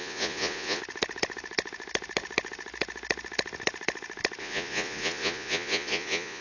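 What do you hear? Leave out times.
Miniature single-cylinder petrol model engine (Microcosm M12 / Eachine ET5) with heavy twin flywheels on a very slow idle, set by an O-ring under the idle speed screw.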